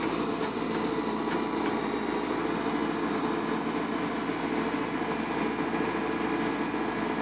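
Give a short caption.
JCB backhoe loader's diesel engine running steadily as the backhoe digs.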